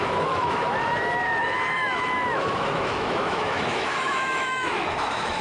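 Several log flume riders screaming and whooping together in long, held cries over a steady rushing noise.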